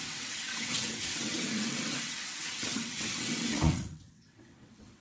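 Bathroom tap running into a sink as a steady rush of water, shut off about four seconds in with a short knock.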